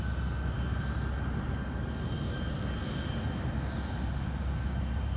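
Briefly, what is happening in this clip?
Bombardier Challenger business jet's turbofan engines running steadily as it taxis past, with a whine over the jet noise.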